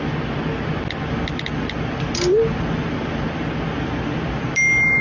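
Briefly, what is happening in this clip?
Phone text-messaging sounds over a steady car-cabin hum. A few faint keyboard taps come first.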